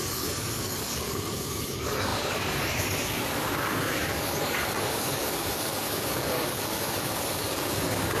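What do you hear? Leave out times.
Oxy-fuel cutting torch cutting through heavy-wall steel pipe.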